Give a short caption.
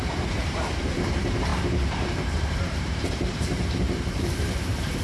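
Interior running noise of a Hankyu Kobe Line electric train car under way: a steady low rumble of wheels on rail, with scattered knocks from rail joints.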